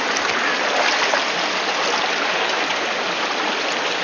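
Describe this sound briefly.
Shalmala River water flowing steadily, an even rushing.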